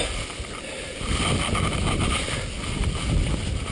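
Wind buffeting an action camera's microphone, a steady low rumble that eases briefly about a second in, with a few light clicks near the end.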